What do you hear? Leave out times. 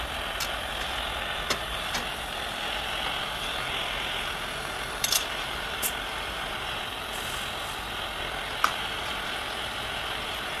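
A steady low rumble and hiss of machinery-like background noise, with a few sharp clicks and taps as the brass lantern box is handled.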